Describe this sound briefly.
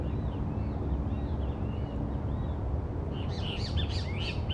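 Birds calling: a run of short arched chirps.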